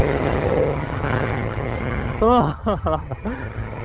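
Harley-Davidson Pan America 1250's V-twin engine running as the motorcycle is ridden on a dirt track, with steady wind noise over it. The rider laughs about two and a half seconds in.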